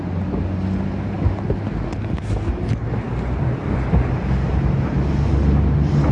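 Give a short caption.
Motorboat engine running steadily under way, with water rushing along the hull and wind buffeting the microphone.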